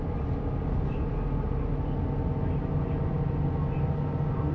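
City bus running, heard from inside the passenger cabin: a steady low engine hum mixed with road and running noise, with no sudden events.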